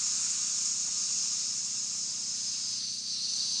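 Pressurised tetrafluoroethane vapour hissing steadily out of a partly opened valve on a small clear plastic pressure tube. The hiss is the pressure being released, which lets the liquid inside boil.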